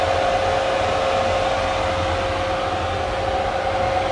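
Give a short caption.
Steady machine hum with a constant mid-pitched whine over a low rumble, like a running fan.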